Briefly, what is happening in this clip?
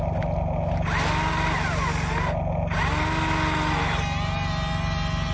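Radio-controlled excavator's electric motors and gearboxes whining under a steady low hum, the whine changing pitch and starting and stopping in stretches as the boom, arm, bucket and swing are worked in turn while it digs and swings a load over the truck.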